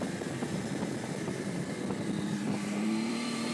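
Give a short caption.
An LAV-25 eight-wheeled armoured vehicle on the move, its Detroit Diesel 6V53T engine and running gear heard from the open gunner's hatch under heavy wind buffeting on the microphone.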